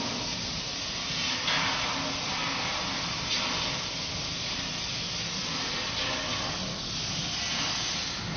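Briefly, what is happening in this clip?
Compressed air hissing from a long blow-off lance inside the cyclone of a powder-coating booth. It comes as a steady hiss with repeated louder blasts, blowing out the old powder for a colour change.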